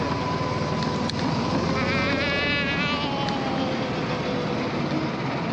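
Go-kart engine running steadily at speed, its whine drifting slightly in pitch, under heavy wind noise. A brief warbling high sound comes about two seconds in.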